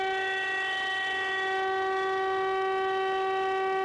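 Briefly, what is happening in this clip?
Emergency alarm siren wailing loudly.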